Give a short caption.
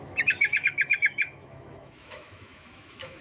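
Female yellow-vented bulbul's chattering 'ngecuplik' breeding call.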